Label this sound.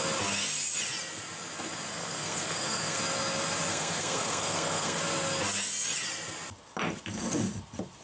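mitre saw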